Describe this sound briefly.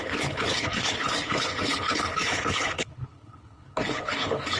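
Wire whisk beating egg, sugar and oil sponge batter in a plastic bowl, in fast, even strokes.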